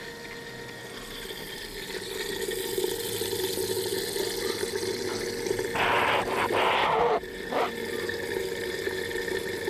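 The BMW F80 M3's electric coolant pump runs with a steady hum during the low-temperature circuit bleed, with coolant gurgling in the open reservoir as air is purged. A louder rush of noise comes about five and a half seconds in and lasts a second and a half, with a short one just after.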